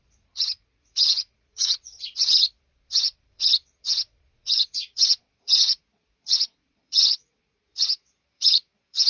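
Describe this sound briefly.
Sparrow nestlings calling in a nest.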